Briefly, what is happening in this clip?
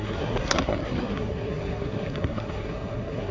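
Wind buffeting the microphone of a camera riding on a road bike at speed, with road rumble and scattered rattling clicks from bumps in the pavement.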